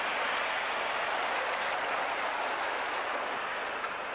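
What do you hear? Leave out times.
Heavy rubber-tracked tractor hauling a train of sledges over snow, its engine and tracks running steadily.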